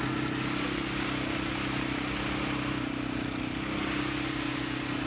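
ATV engine running at a steady speed as the quad is ridden along a muddy trail, heard from the seat.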